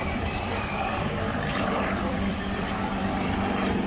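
A steady low engine drone with a constant hum.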